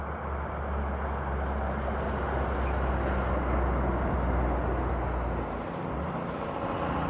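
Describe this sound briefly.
Heavy trucks driving past on a highway.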